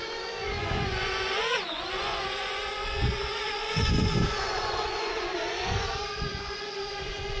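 Parrot Bebop 2 quadcopter's four propeller motors whining steadily. The pitch dips and rises again about one and a half seconds in as the drone lifts off and climbs away. A few low thumps of wind gust on the microphone come about halfway through.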